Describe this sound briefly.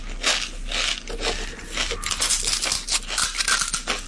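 Close-miked crunching and crackling of crisp, hollow panipuri shells as they are chewed and cracked open with the fingertips for filling. The crackle is dense throughout.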